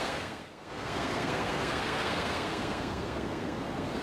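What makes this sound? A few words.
ocean waves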